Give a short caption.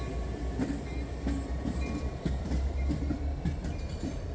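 Union Pacific SD70M diesel-electric locomotive passing at low speed, its diesel engine running with a steady deep rumble. Steel wheels click and knock over the rail joints, with short bursts of wheel squeal.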